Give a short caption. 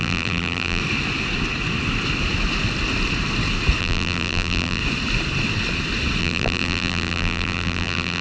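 Steady rush of a high, fast river churning through rapids.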